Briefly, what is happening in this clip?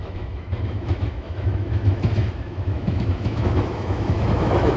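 JR East E491 series East i-E inspection train running through the station without stopping.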